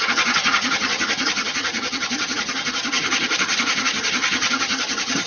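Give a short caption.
Metal part rubbed back and forth on a sheet of sandpaper laid flat on the bench, in quick, even strokes. It comes in three spells.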